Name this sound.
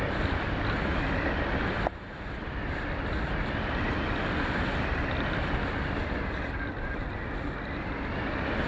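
wind noise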